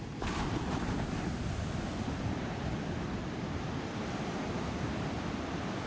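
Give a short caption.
Ocean surf breaking and washing up over a flat sandy beach.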